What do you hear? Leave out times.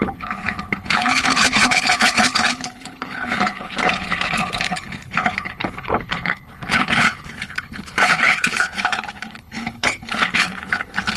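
Ice cubes clinking and clattering into a thick glass beer mug in irregular bunches as they are shaken loose, the ice sticking and coming out in fits and starts.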